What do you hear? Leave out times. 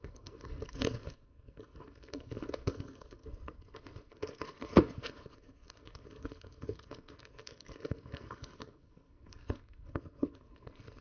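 Clear plastic shrink wrap crackling as it is torn and crumpled off a cardboard trading-card box.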